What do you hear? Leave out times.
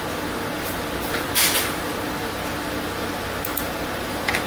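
Computer mouse clicking.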